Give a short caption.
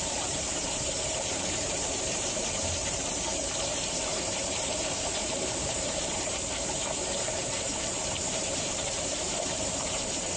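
Steady outdoor background noise: a constant high-pitched hiss over a lower steady drone.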